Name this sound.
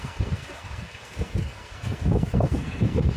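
wind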